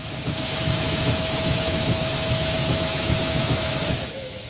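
S.A.M. grain auger running, with the hiss of grain pouring from its tube into the bin over a low rumble and a steady hum from the drive. The sound drops off sharply about four seconds in.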